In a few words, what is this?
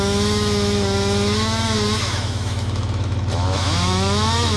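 chainsaw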